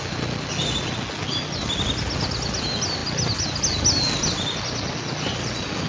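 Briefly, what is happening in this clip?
Canary chirping faintly: scattered high notes.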